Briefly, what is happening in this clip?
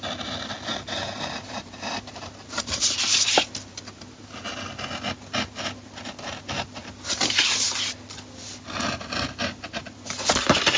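Craft knife blade cutting through paper in irregular short strokes, each stroke a dry scratchy scrape.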